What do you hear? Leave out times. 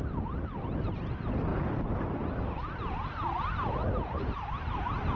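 An emergency vehicle siren in fast yelp mode.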